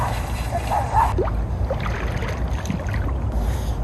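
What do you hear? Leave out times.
A carp rod being cast overhead.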